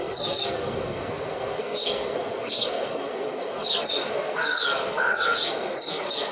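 Wild birds chirping: short, sharp high chirps repeated irregularly, a dozen or so, over a faint steady low hum.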